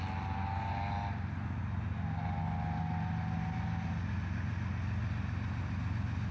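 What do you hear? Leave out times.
Approaching diesel freight locomotives give a steady low rumble that slowly grows louder.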